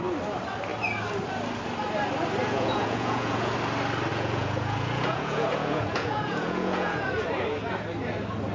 typical city market, wonder of the senses...march 2009